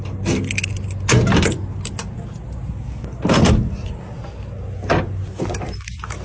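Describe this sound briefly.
Doors and window latches of a 1973 Dodge Sportsman Royal van being worked by hand: a long, irregular series of metal latch clicks, handle clanks and door thuds over a steady low rumble.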